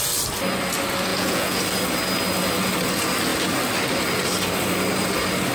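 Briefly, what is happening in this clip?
Dyson DC04 upright vacuum cleaner running steadily, its motor humming under the rush of suction as it is pushed over a grit-covered carpet. A few short clicks and rattles cut through.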